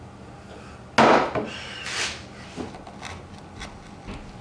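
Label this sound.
mallet and gouge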